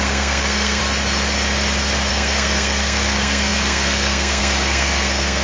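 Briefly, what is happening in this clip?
Large sawmill bandsaw running steadily, its blade sawing lengthwise through a big log over a constant low motor hum.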